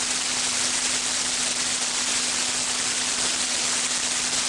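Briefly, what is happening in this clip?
Steady hiss, strongest in the high range, with a steady low hum underneath; it does not change.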